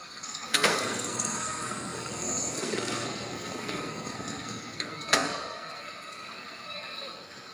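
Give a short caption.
Machinery running in a timber workshop: a steady high whine throughout.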